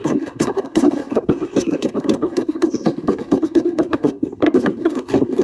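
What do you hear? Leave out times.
A wooden hand plane shaving a wooden speaker cabinet in rapid, repeated strokes.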